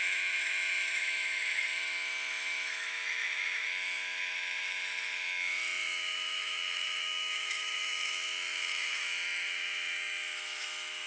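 Handheld electric beard trimmer buzzing steadily as it is run over the mustache and chin, its tone changing a little about halfway through.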